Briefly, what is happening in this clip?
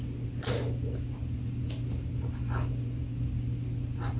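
Sharpie permanent marker drawing on paper: a handful of short, faint scratchy strokes.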